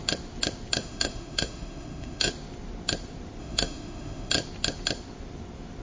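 Menu navigation clicks, one per step of the cursor: six quick clicks about three a second, then three spaced well apart, then three more in quick succession near the end.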